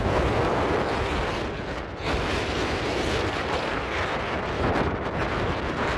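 Strong wind buffeting the camera microphone: a low rumbling rush that rises and falls in gusts and dips briefly about one and a half seconds in.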